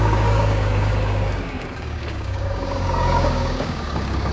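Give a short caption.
A Sonalika tractor's diesel engine idling quietly.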